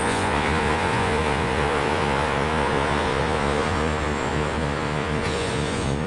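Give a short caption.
Siemens Velaro D high-speed electric train (DB class 407 ICE 3) rolling through a curve past the camera: a steady rumble of wheels and running gear with a held humming tone from its traction equipment.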